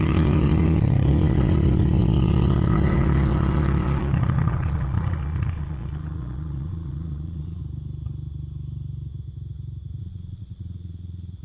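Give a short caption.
A vehicle engine pulling away.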